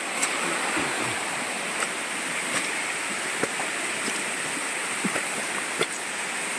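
Steady rushing of a river's flowing water, with a few faint clicks scattered through it.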